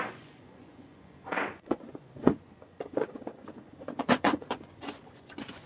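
Plastic gas can and its spout being handled and readied to pour: a scattered run of sharp clicks and light knocks, coming thicker in the second half.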